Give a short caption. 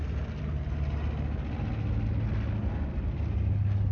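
Propeller aircraft flying low past the crowd, a steady drone of piston engines whose pitch slides slowly as they pass.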